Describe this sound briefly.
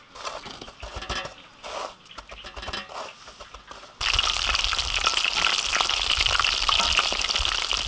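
Hands pressing and rubbing shrimp in dry breadcrumbs, giving soft, irregular crunching and rustling.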